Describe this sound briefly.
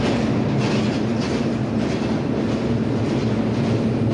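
Vintage R1/R9 subway cars approaching and running along the platform: a steady rumble of wheels and motors.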